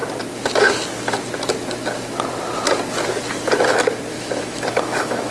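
Linesman's pliers gripping and twisting ground wires together: scattered small clicks and scrapes, with a few louder ones about half a second in and again near the middle.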